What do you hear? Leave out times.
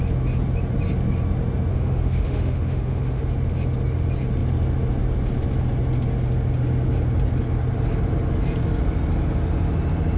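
A car driving, with a steady low engine hum and road noise and a few faint clicks.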